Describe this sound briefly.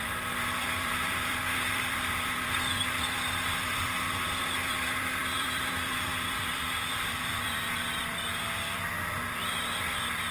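2002 Arctic Cat ZR 800 snowmobile's two-stroke twin engine running under way.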